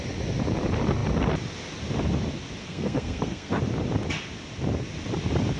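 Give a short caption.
Cyclone wind gusting hard and buffeting the microphone in uneven surges.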